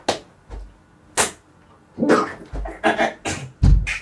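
Two sharp slaps of a hand hitting the body, then a rapid run of strained grunts, panting breaths and scuffling as a man mock-wrestles his own arm.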